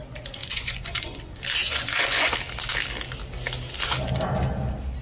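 A foil wrapper of a Magic: The Gathering Kamigawa: Neon Dynasty set booster pack being torn open and crinkled, crackling loudest about one and a half seconds in, then a softer rustle.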